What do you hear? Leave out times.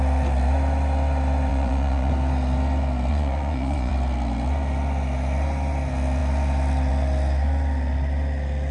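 Avant 640 compact loader's diesel engine running steadily while the loader scoops and tips manure, with a deep hum and a slight waver in pitch as the loader works.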